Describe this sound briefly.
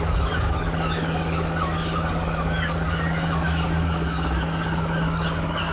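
A flock of birds calling all at once, a continuous chatter of many short overlapping calls, over a steady low hum and a low rumble.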